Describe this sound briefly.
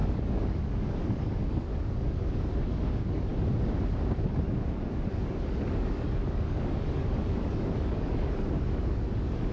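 Wind blowing steadily across the microphone over the rush of open-sea waves, heaviest in the low end.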